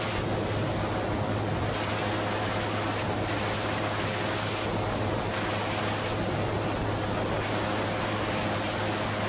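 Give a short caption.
Gyroplane in flight: the steady drone of its engine and propeller, with a constant hum, and wind rushing over the microphone in gusts.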